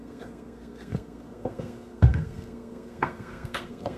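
Light clinks and knocks of kitchen utensils and containers being handled at a stovetop, the loudest a dull thump about two seconds in. Under them runs a steady low hum.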